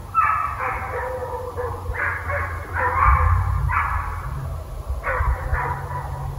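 Hounds baying on a deer chase, a faint run of about eight calls coming every half second to a second and a half.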